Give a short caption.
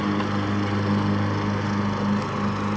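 Steady engine drone with a strong low hum and a few steady higher tones, a machine running at an even idle.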